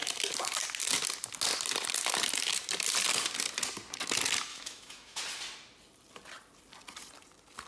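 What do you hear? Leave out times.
Plastic shrink-wrap being torn and crinkled off a cardboard trading-card hanger box.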